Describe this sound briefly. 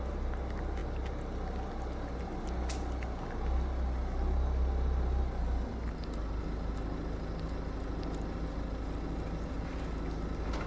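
A mother cat and kitten chewing and licking wet cat food from a plate close by, heard as scattered small clicks over a low, uneven rumble.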